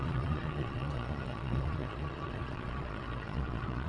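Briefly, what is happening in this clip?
Tipper truck's diesel engine running steadily at low speed while the truck is driven and turned, heard from inside the cab.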